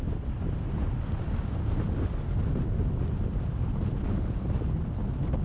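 Wind buffeting the microphone of a moving car's camera, a steady low rumble of wind and road noise while driving along a city street.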